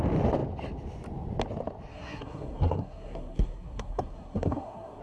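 Stunt scooter wheels rolling fast over skatepark concrete with a loud rumble at first, then several sharp clacks and knocks as the scooter lands tricks and grinds a rail.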